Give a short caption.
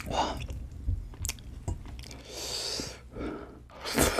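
Close-miked eating of creamy carbonara spicy ramen noodles: steady chewing and mouth sounds.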